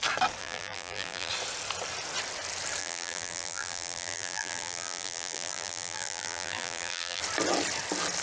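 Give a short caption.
A few sharp knife chops on a wooden cutting board.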